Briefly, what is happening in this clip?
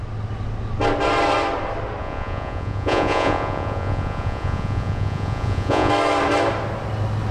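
Norfolk Southern EMD SD70ACE diesel-electric locomotive sounding its air horn in the grade-crossing pattern, long, long, short, long.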